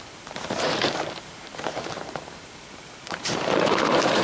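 Cardboard cereal box rustling as it is handled and turned over in the hands: a soft rustle about a second in, then a louder burst of rustling and scraping near the end.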